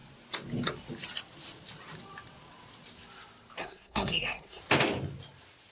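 Sliding lift car doors of a 2000 Irish Lift Services traction lift moving and shutting. There is a click about half a second in, a thin steady high whine under the door noise, and two heavy thuds near the end as the doors close.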